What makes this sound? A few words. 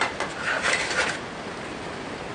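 paper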